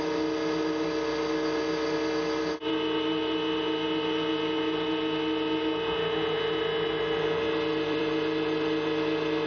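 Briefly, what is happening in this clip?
Roland MDX-540 milling machine's spindle running with a steady whine of several fixed tones while a small bit mills the copper of a printed circuit board.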